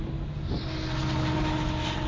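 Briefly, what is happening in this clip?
Diesel-hauled train passing close by.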